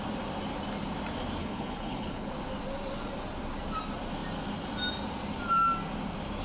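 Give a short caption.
Double-decker bus engine and gearbox running under way.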